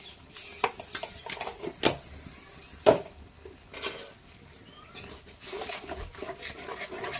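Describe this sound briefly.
Metal spatula scraping and clinking against a steel kadai while stirring a thick frying spice paste.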